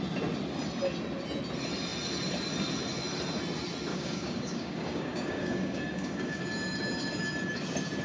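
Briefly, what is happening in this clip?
Coal hopper cars of a slow-moving freight train rolling past: a steady rumble of steel wheels on rail, with thin high wheel squeals that come and go.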